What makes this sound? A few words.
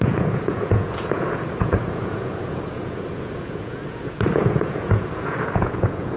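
fireworks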